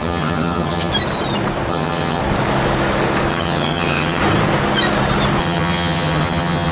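A boat engine running with a low, steady hum that drops away near the end, with short bird chirps a few times over it.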